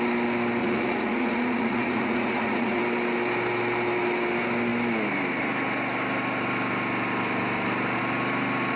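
Husqvarna riding mower engine running steadily at about half throttle while its electric PTO blade clutch is switched on and off. The engine pitch shifts at the start, drops about five seconds in and rises again near the end. The cycling, done with no load, is to burnish a newly fitted clutch.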